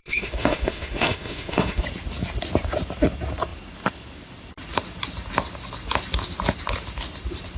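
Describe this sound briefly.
Scattered small clicks and scratches of a precision screwdriver turning tiny screws into a Samsung Galaxy S7 Edge's frame, with light handling of the phone.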